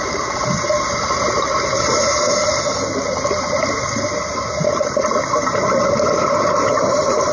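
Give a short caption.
Underwater ambience heard through a diving camera's housing.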